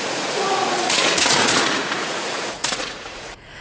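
A ragged volley of flintlock muskets fired by a line of reenactors: several sharp shots close together between about one and two seconds in, then one or two stragglers near three seconds. Under them is the steady rush of water pouring over a dam.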